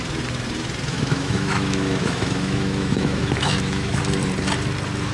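Horse's hooves striking an all-weather arena surface as it takes off over and lands from a showjumping fence: two sharp thuds about half a second apart near the middle, with lighter canter hoofbeats around them. A steady low hum runs underneath.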